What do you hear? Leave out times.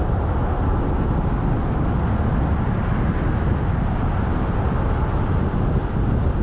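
Car driving at a steady speed on an asphalt road: tyre and engine noise inside the car, an even rumble that holds steady throughout.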